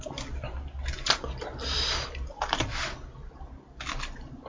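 Eating sounds close to the microphone: chewing, and several sharp clicks of metal chopsticks against a plastic takeout tray while picking up shredded cabbage salad.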